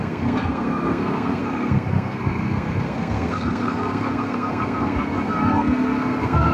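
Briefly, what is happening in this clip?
Motorcycle engine running at road speed in city traffic, with a steady engine pitch and wind rumbling on the microphone.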